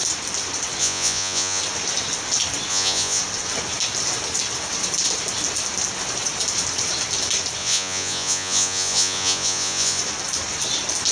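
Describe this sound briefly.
Steady rain falling on wet pavement, a dense hiss of many small drop impacts.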